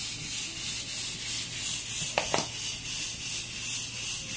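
Pork lard sizzling faintly and steadily in a metal pot as seasoning is poured in, with a few light clicks of a utensil against the pot about halfway through and near the end.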